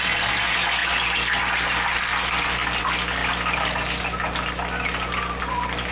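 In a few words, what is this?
frying oil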